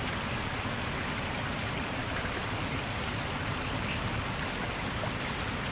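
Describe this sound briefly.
Shallow stream running fast over its bed: a steady, even rush of water.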